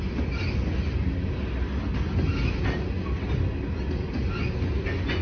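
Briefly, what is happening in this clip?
Freight train of empty coal hopper cars rolling past at close range: a steady rumble of steel wheels on rail, broken by clicks and clanks from the cars.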